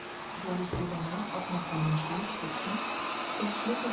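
Robot vacuum cleaner running after a voice command through Alexa, its suction fan making a steady whirring hiss.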